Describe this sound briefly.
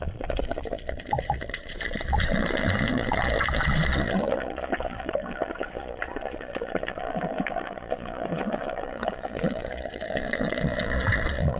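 Muffled underwater sound from a camera held below the surface while snorkeling: a steady wash of moving water and gurgling, with many small scattered clicks and ticks.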